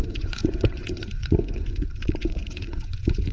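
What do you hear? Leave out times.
Water heard through a submerged action camera: a muffled low rushing and gurgling, thick with small crackles and clicks.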